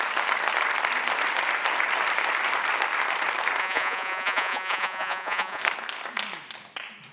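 Theatre audience applauding, a dense steady clapping that dies away about seven seconds in.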